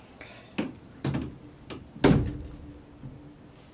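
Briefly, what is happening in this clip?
Adjustable wrench clicking and knocking against a screw and the aluminum frame of an acrylic terrarium while a stubborn screw is worked into its fitting. There are several separate sharp knocks.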